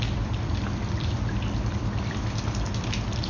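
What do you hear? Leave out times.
Light rain dripping and pattering on a slushy, icy lane: scattered faint ticks of drops, over a steady low hum.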